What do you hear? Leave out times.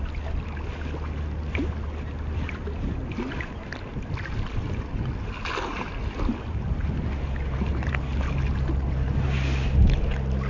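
Wind on the microphone and choppy sea water around an angler wading in the shallows.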